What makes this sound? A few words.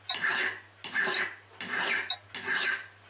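hand file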